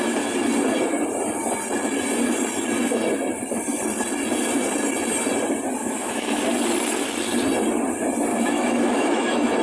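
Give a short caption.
An InterCity 225 train, led by its Mark 4 driving van trailer with the Mark 4 coaches following, passes close by at a level crossing. Its wheels on the rails make a steady, loud rush that rises sharply as the front of the train arrives.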